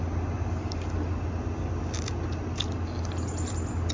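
Steady low background rumble, with a few faint small clicks and a faint thin high tone near the end.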